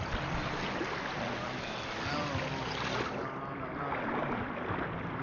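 Shallow river water rushing and splashing over rocks right around the microphone, a steady noise, with faint voices of other bathers behind it.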